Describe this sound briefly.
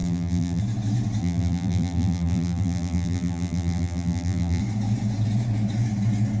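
Box-body Chevrolet Caprice idling steadily through Flowmaster 40 Series mufflers, a low, even exhaust note with no revving.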